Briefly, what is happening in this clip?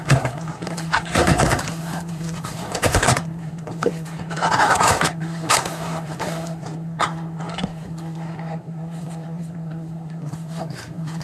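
Corrugated cardboard shipping box being opened and handled: irregular rustles, scrapes and knocks.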